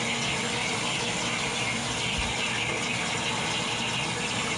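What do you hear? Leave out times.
Tap water running steadily into a sink as a dried clay face mask is rinsed off, with a few small splashes.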